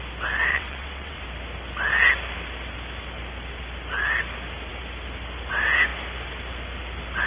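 An animal calling: five short, rising, rasping calls, one about every second and a half.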